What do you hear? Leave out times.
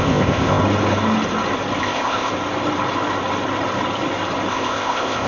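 Sangiorgio S5510I front-loading washing machine tumbling wet sheets in its wash cycle.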